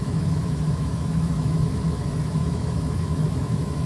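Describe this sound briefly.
Gas-fired PB Heat steam boiler running with its burner firing as it builds steam pressure: a steady low hum with a faint high tone above it.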